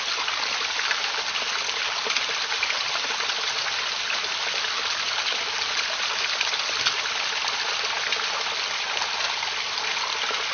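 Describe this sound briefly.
Steady running water of a small spring or stream trickling over rock.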